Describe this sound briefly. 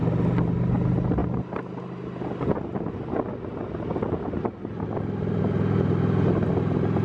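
Honda Shadow V-twin motorcycle engine running under way on a rough dirt road.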